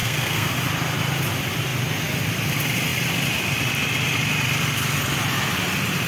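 Diesel engine of a KAI CC 203 diesel-electric locomotive running steadily at idle while the locomotive is turned on a turntable, a constant low engine hum.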